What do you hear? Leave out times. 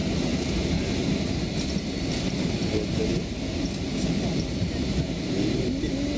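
Cabin noise of a Boeing 757-300 rolling out on the runway just after landing: a loud, steady rumble of the engines and the landing gear running over the runway surface, with a hiss above it.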